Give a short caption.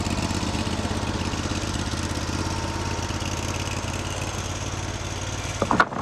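Wood-Mizer portable band sawmill's engine running steadily under load as the band blade cuts pine, with a high hiss from the cut.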